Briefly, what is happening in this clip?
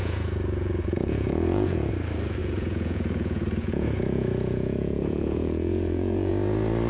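KTM RC 390's single-cylinder engine breathing through an SC-Project aftermarket exhaust.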